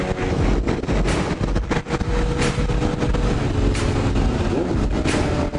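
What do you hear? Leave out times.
Yamaha FZ-09's inline three-cylinder engine running at cruising speed under heavy wind rush on the microphone.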